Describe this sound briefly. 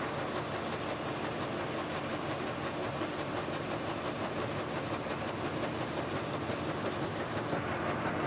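Turbo-diesel engine of a John Deere 5405 4x4 tractor with a modified turbo and diesel pump, running hard under heavy load as it pulls ploughs through hard ground without the rpm dropping.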